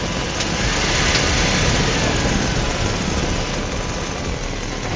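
The electric motors and gears of a homemade RC truck run steadily as it drives a heavy trailer across concrete.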